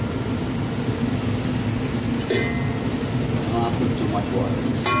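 A single metallic clink of cookware, such as a utensil striking the curry pot, about two and a half seconds in; it rings briefly. Under it runs a steady low hum.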